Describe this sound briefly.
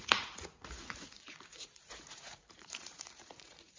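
Hands kneading and pressing a thick lump of glossy slime mixed with clay, the slime crackling with irregular clusters of small clicks and pops.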